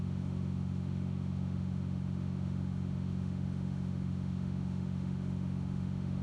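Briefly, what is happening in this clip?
Small outboard motor on a canoe running steadily at a constant speed, a loud even engine drone with no change in pitch.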